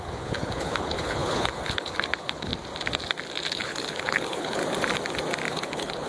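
Ocean surf washing over the beach as a steady hiss, with dense small crackling clicks running through it, most crowded in the middle.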